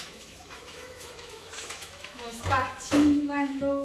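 A person's wordless voice in the last second and a half: a short sound, then one long steady held note, with a light knock just before it.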